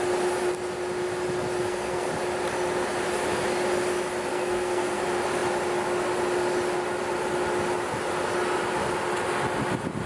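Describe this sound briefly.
Electric locomotives running slowly.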